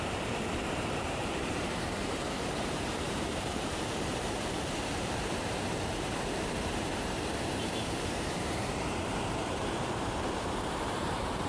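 White-water rapids and a small waterfall rushing over rock: a loud, steady rush of water.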